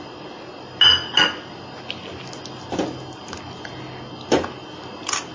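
A metal ladle knocking and scraping against a pan as thick wheat halwa is stirred: five or six separate clinks, the loudest about a second in.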